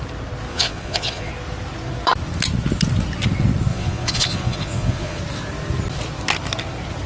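Scattered sharp clicks and snaps from raw crabs being broken apart and cleaned by hand over a metal bowl, the two loudest coming close together about two seconds in.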